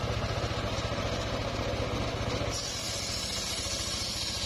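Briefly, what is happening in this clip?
Engine-driven, home-built circular saw bench ripping trembesi timber into boards: a steady engine drone under the hiss of the big blade cutting through wood.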